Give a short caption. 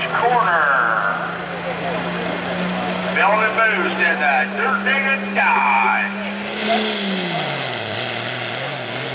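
Dodge Ram's Cummins turbo-diesel pulling a sled. The engine holds a steady pitch while a high turbo whistle climbs.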